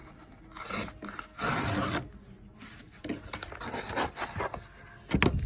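Kraft cardboard mailer being handled and opened by hand: paper rubbing and scraping, with a louder half-second of scraping about one and a half seconds in. A heavy thump comes near the end.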